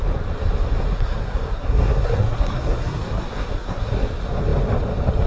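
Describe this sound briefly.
Ocean surf breaking and washing over rocks, with strong wind buffeting the microphone in a deep, gusty rumble.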